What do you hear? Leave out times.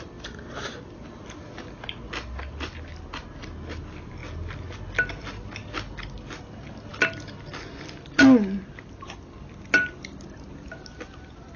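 Close-up eating sounds: a wooden spoon scooping and knocking in a ceramic bowl of soupy beef-bone rice porridge, with wet mouth sounds of eating between. The spoon clicks are light and frequent.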